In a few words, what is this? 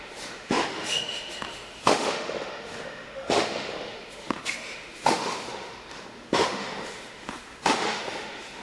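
tennis ball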